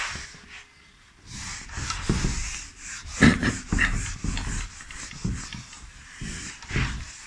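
A man's breathing and small mouth noises close to the microphone, with irregular dull low thumps.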